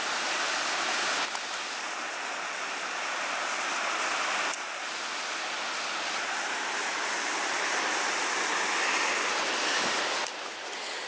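The East Lyn River rushing over boulders and small cascades: a steady, unbroken sound of white water. It drops a little in level near the end.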